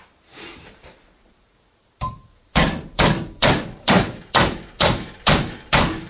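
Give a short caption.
Sledgehammer blows on a steel bar clamped in a vise, testing the strength of a gas-shielded MIG weld.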